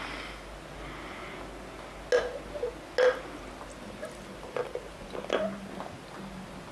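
A gushing, over-foaming bottle of oatmeal stout being handled and poured into a glass: two sharp knocks a little under a second apart, then a few lighter ticks over faint pouring and fizzing.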